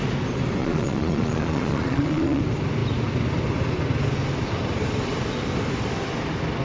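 Steady street traffic noise: a continuous mix of motorbike and vehicle engines running and passing.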